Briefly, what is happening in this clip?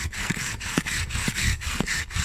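Bow drill worked hard and fast.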